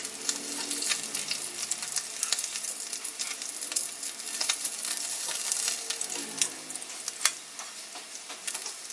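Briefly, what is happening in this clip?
Galunggong (round scad) frying in hot oil in a pan.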